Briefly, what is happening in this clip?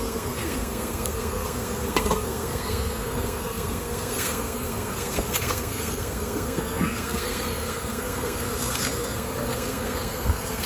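A swarm of honey bees buzzing steadily around a wooden nuc box as the shaken swarm settles at its entrance.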